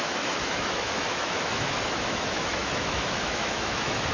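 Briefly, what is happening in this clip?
Steady, close roar of Niagara Falls' water crashing down.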